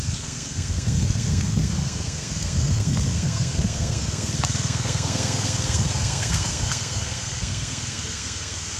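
Low engine rumble of a motor vehicle, growing louder about half a second in and easing off near the end, with a few faint clicks.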